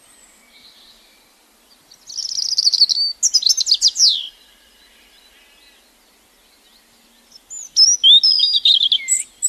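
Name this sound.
songbird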